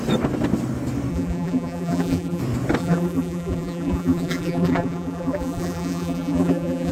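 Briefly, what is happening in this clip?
Hydraulic excavator's diesel engine running steadily under work, with many short knocks and clanks from the machine as it digs and dumps earth.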